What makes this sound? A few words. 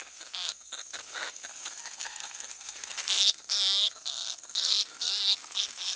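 insects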